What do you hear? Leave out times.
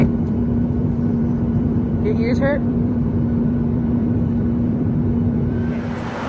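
Airliner cabin noise.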